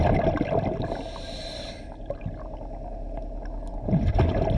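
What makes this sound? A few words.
diver breathing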